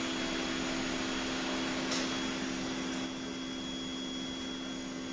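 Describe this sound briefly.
Steady whir of a cone calorimeter's exhaust blower running, with a steady low hum under it and a few faint clicks.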